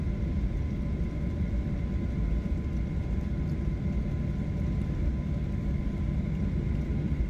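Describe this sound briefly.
Jet airliner engines heard from inside the passenger cabin: a steady, loud low rumble with a constant whine above it.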